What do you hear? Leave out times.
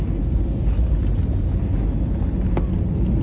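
Airliner cabin noise heard from a window seat.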